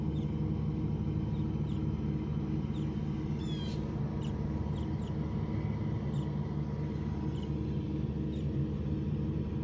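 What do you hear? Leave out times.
Steady low drone of an idling vehicle engine.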